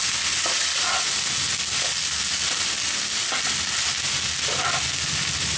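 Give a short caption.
Chicken fried rice sizzling in a frying pan as a wooden spatula stirs and tosses it, with frequent short clicks and scrapes of the spatula against the pan over a steady frying hiss.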